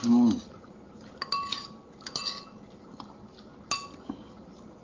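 Metal spoons clinking against a plate and bowls while food is served at the table: a handful of separate sharp clinks with a brief ring, the loudest about four seconds in.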